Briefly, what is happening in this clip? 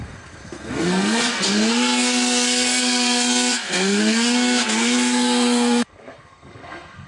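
Snowmobile engines revving, their pitch swinging up and down again and again.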